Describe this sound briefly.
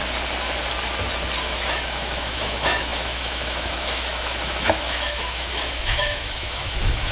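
Noodles sizzling in a wok over a gas flame: a steady hiss broken by frequent sharp clanks and scrapes of the metal spatula against the wok.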